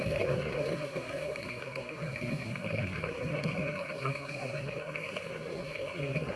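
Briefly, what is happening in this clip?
Muffled underwater sound picked up through a camera housing: a steady hum.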